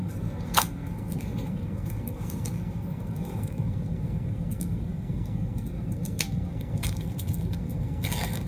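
The packaging of new decks of game cards being torn open by hand, with a sharp snap about half a second in, a few lighter clicks, and a short crinkle near the end, over a steady low hum.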